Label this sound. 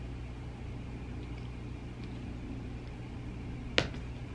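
room tone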